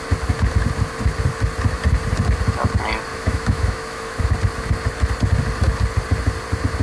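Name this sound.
call line noise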